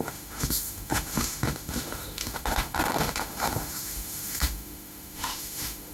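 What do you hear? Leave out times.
A paper sticker peeled off its backing sheet, with quiet, scattered crackling and rustling of the paper.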